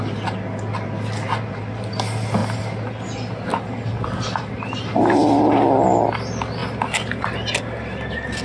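Young black-and-white stray kitten hissing once for about a second, about halfway through, defensive while a hand strokes its head; otherwise only faint clicks.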